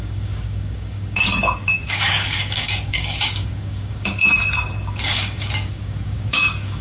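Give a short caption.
Ice cubes dropped one at a time into a glass holding the rum, lime and syrup mix, each one a sharp clink against the glass, some with a brief ring.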